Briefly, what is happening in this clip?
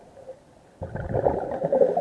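A scuba diver's breathing heard underwater.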